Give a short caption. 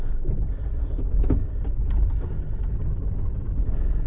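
Hino rollback tow truck's diesel engine running, heard from inside the cab, a steady low rumble with scattered clicks and knocks from the cab.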